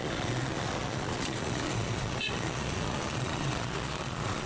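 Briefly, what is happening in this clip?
Rusi motorcycle engine of a tricycle running steadily while riding slowly in city traffic, heard from the sidecar, with street noise around it.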